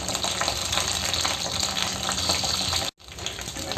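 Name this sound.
frying food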